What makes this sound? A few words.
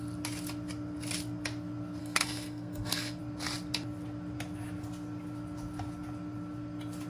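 household objects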